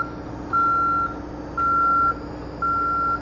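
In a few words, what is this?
warning alarm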